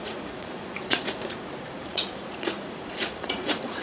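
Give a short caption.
Someone eating close to the microphone.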